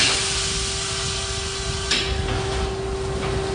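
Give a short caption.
All-cloth tunnel car wash machinery running with a steady motor hum and scattered knocks.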